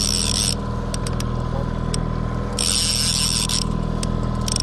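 Fishing reel whirring in bursts of a second or two as line is wound in during a fight with a king salmon, with a few clicks in the pauses between. The boat's motor hums steadily underneath.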